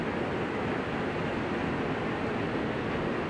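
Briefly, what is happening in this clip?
Heavy rain falling onto a pond's water surface: a steady, even hiss of many drops.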